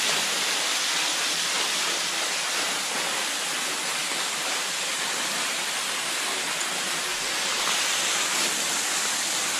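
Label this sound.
waterfall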